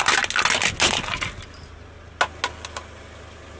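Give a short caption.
A car tire slowly rolling over small objects and crushing them: scattered sharp cracks and snaps.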